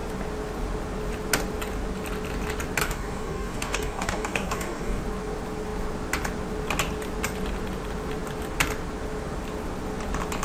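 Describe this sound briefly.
Typing on a computer keyboard.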